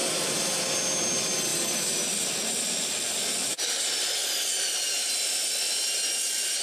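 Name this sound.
circular saw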